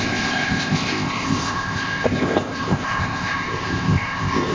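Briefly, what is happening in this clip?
CSX freight train cars rolling through a grade crossing, wheels clattering steadily over the rails. Several steady high-pitched tones ring on throughout.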